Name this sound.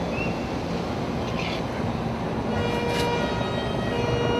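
helicopter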